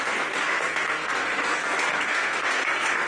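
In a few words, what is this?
applause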